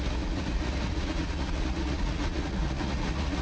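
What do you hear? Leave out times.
Empty ore gondola cars of a freight train rolling past on the rails, their wheels giving a steady loud running noise.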